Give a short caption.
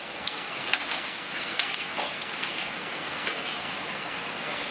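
Osso buco meat and tomato sauce sizzling in a stainless steel frying pan over a gas flame: a steady hiss with frequent sharp crackles, over steady kitchen ventilation noise.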